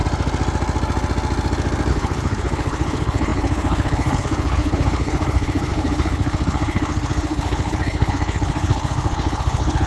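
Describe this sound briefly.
Two-wheel power tiller's single-cylinder diesel engine running steadily under load with a fast, even beat as it pulls its rotary cultivator through the soil.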